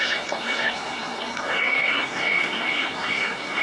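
Birds chirping and calling all around an open field, with a loud call repeated about five times, roughly three a second, in the second half, the first note the loudest.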